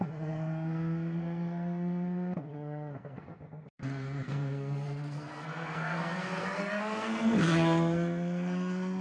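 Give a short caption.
Two rally cars at full throttle, one after the other: the engine climbs in pitch and drops sharply at each upshift, loudest as each car goes by close.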